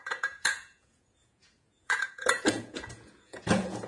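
A stainless steel pressure cooker lid being fitted onto its pot and closed: metal clinking and scraping in a short burst near the start, then a longer run of clattering from about halfway through.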